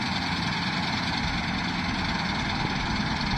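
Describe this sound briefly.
New Holland 8070 combine harvester's diesel engine and machinery running steadily while it cuts and threshes standing wheat, an even, unbroken noise with no change in pace.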